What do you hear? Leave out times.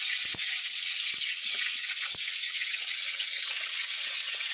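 Chicken pieces frying in hot oil in a metal kadhai: a steady, loud sizzling hiss.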